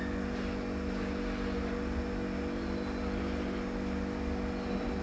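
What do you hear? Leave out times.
Steady electrical hum.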